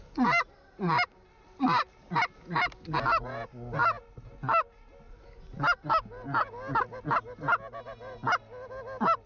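Hand-blown goose call: a run of about eighteen short honks and clucks that bend in pitch, coming quicker in the middle, used to call birds in toward the blind.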